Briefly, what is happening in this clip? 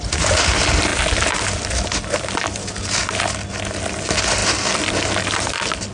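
Dry, gritty red dirt slabs crumbled by hand, crunching and crackling in irregular bursts as crumbs and powder fall into a basin of water.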